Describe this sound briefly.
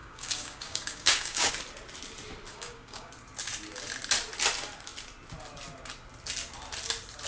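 Wrappers of 2018 Panini Contenders football card packs being torn open and crinkled by hand, in irregular bursts of crackling.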